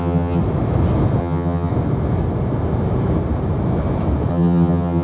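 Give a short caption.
Steady in-flight cabin drone of an Embraer 190 airliner: the low rush of its GE CF34 turbofan engines and the airflow over the fuselage, heard from a window seat.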